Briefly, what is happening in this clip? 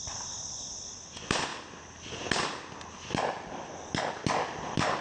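Steady high chorus of crickets and other insects.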